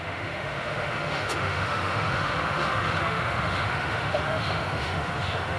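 Boeing C-17 Globemaster III's four turbofan engines giving a steady jet roar on landing approach, with a deep rumble underneath. Small birds chirp briefly over it several times.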